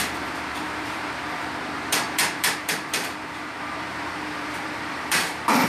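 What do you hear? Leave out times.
Sharp metallic-sounding knocks in quick clusters of two to five, like hammer blows.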